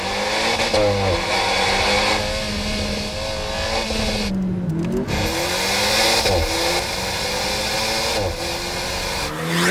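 Alpine A110's 1.8-litre four-cylinder turbo engine pulling the car along at fairly steady revs. About halfway through, the engine note dips and then climbs again, and it rises briefly a few more times after that.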